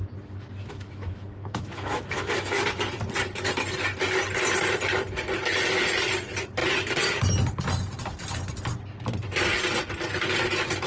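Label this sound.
metal tools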